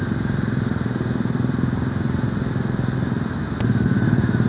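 A small engine running steadily, a low pulsing hum that gets a little louder near the end, with a single brief click.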